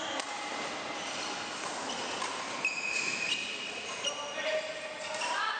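Badminton rally: a shuttlecock struck by rackets several times, with brief high squeaks of court shoes on the court floor.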